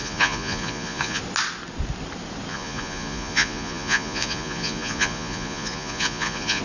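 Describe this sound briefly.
Plastic pry tool scraping and clicking along the seam of a Palm M515 PDA's plastic case as it is pried open.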